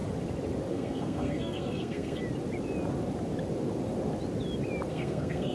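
Small birds chirping in two short flurries of quick high chirps, over a steady low rumble of outdoor noise.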